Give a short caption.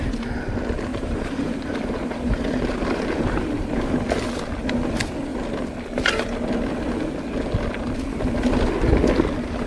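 Mountain bike riding over a dirt trail: steady tyre and wind noise.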